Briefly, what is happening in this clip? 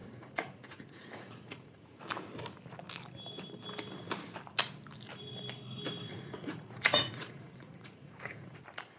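A person chewing and biting into chilly chicken momos close to the microphone: irregular wet mouth sounds and small crunches, with a few louder bites here and there.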